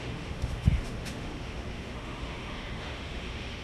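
Steady outdoor evening background noise with faint bird chirps, and one dull low thump about a second in.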